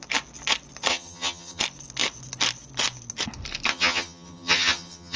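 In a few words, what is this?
spice grinder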